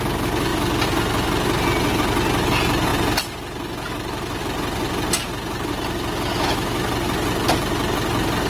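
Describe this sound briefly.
Truck engine idling steadily, with a few knocks as oil palm fruit bunches are thrown into the steel truck bed.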